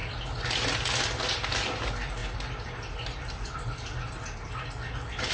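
Light crackling rustles, about half a second in and again near the end, from hands handling grated cheese and its plastic packet while the cheese is scattered over a dish, over a steady low hum.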